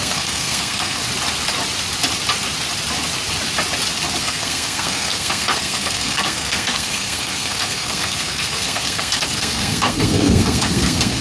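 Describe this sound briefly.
Heavy rain with hail pouring down: a steady hiss dotted with many sharp ticks of stones and drops striking.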